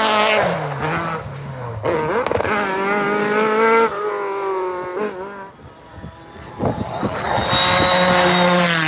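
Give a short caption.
Rally cars passing at speed one after another, about five passes. Each engine revs hard and climbs and drops through gear changes as the car comes by and fades away.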